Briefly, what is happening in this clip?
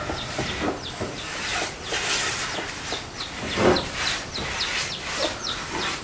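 Paintbrush rubbing anti-mold paint onto planed wooden wall boards in repeated short, irregular strokes, with chickens clucking now and then in the background.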